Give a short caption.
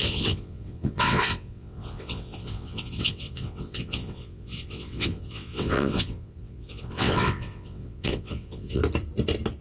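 Hand tools, pliers and a screwdriver, clicking and scraping on the steel springs and levers of a Salter milk scale's mechanism as it is taken apart. Scattered light metallic clinks, with a few sharper knocks.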